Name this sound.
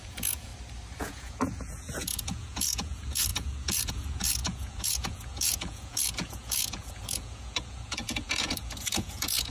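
ratchet wrench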